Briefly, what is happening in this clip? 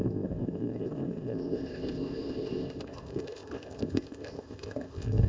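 Scuba regulator breathing underwater: a hiss on each inhale.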